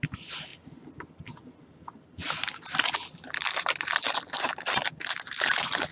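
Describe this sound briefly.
2019 Topps Series 2 baseball card packs being torn open, their foil wrappers ripping and crinkling.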